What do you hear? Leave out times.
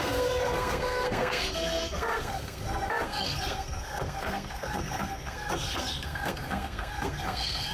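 Inkjet sublimation printer with a bulk ink system printing a nozzle-check page.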